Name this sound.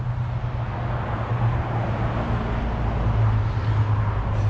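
vehicle engine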